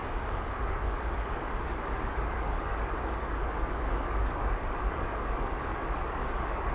Neils Thompson Dr, Austin, TX, USA - Marsh by Mopac and 183
Olympus LS-P4 and LOM Usis, mounted in a tree. You can hear cicadas, grackles, water frogs, leaves in the wind, and marshlands, drowned out by the din of the nearby freeway intersection.